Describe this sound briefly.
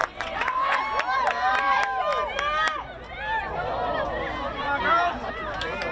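Many voices shouting and calling over one another, fairly high-pitched: girls' lacrosse players on the field and the spectators at the sideline.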